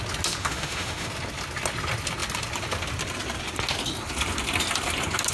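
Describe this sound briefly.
Hail falling on a wooden deck and the lid of a plastic storage bin: a steady wash of rain noise with irregular sharp clicks of hailstones striking, a few of them much louder.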